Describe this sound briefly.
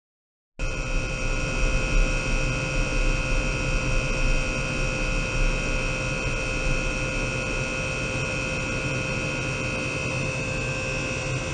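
Small electric pump unit running steadily to circulate water through an ultrasonic test tank, a constant hum with a high whine on top.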